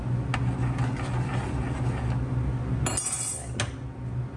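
A metal spoon clinking and scraping against a pan of simmering water, with a louder, harsher scrape about three seconds in and a few light clicks, over a steady low hum.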